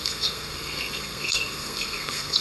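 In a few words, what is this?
hole punch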